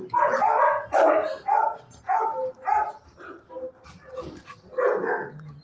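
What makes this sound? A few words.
dog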